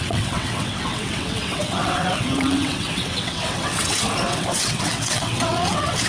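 Cleaver cutting through fried crispy pork skin on a wooden board, giving three or four sharp crunching cracks from about four seconds in. Chickens cluck now and then in the background.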